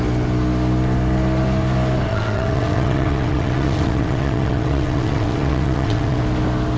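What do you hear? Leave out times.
Small outboard motor running steadily at trolling speed, with water rushing past the inflatable boat's hull.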